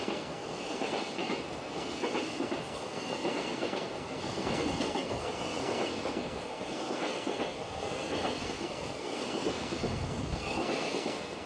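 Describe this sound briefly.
Container wagons of a JR Freight train, hauled by an EF210 electric locomotive, passing through a station at speed: a continuous loud rumble of wheels on rail with a steady, repeating run of clacks as the wagon wheels cross rail joints.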